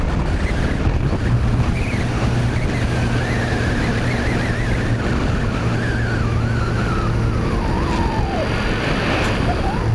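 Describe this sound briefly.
Electric motor and propeller of an Art-Tech Diamond 2500 radio-controlled glider running, picked up by a camera on the plane, with a steady low hum and a higher whine that wavers in pitch over a rush of wind.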